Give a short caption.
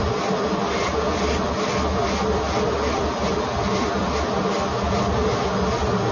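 Corded electric hair clippers buzzing steadily as they are run over the head.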